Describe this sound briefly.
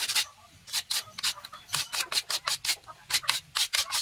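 Hand filing of a small carved wooden part with a flat metal file.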